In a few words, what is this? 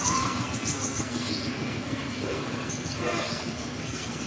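bird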